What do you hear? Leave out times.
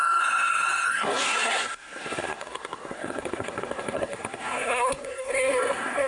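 Black powder rocket launching with a sudden rushing hiss.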